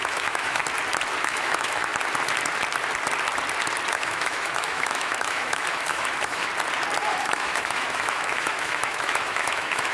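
Theatre audience applauding steadily, a dense continuous clapping from a large crowd.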